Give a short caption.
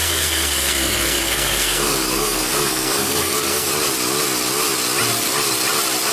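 Petrol-engined abrasive rail saw cutting through a steel rail: the engine runs under load over the dense hiss of the cut-off disc grinding the steel.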